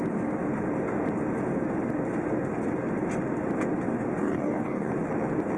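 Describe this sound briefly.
Steady cabin noise inside an Airbus A319 climbing after takeoff: a constant low drone of the engines and rushing air, with a faint steady hum.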